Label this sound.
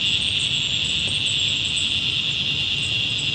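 insects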